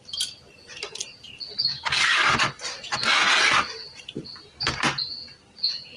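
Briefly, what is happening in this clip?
Clicks, knocks and scraping clatter as a car stereo's front-panel circuit board and metal chassis are handled and set down on a workbench, in several separate bursts.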